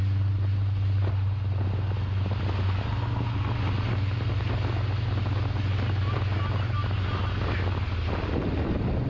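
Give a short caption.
Race car engine running hard at speed, a steady low engine note with wind buffeting the microphone.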